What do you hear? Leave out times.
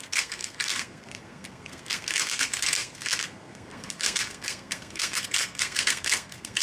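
Dayan Zhanchi 3x3 speedcube's plastic layers clicking and clacking as they are turned fast by hand, in rapid bursts of turns with short pauses.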